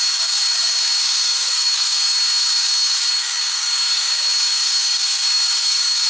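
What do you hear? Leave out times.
Ozito mini disc sander's small electric motor running steadily with a high whine, with a few brief louder surges in the first part.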